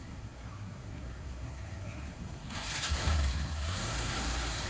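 Hero Xtreme 160R's single-cylinder engine running at idle, getting noticeably louder about two and a half seconds in.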